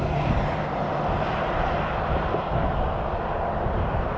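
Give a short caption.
Highway traffic noise: a steady rush of passing vehicles.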